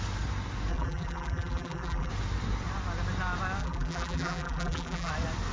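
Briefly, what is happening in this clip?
Motor outrigger boat running steadily under way, its engine rumbling under the rush of water and wind along the hull.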